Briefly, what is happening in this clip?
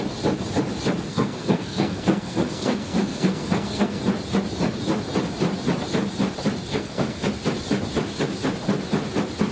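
BR Standard Class 4 2-6-4T tank locomotive 80080 working under steam, heard close up from its side: a steady hiss of steam.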